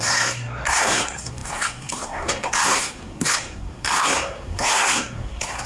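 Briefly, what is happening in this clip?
Metal shovel scraping and slapping across the top of wet cement mix in a wooden block mold to level it off.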